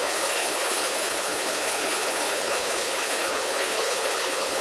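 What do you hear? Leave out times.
Handheld hair dryer running steadily, blowing air through hair wound on a round brush during a blow-dry.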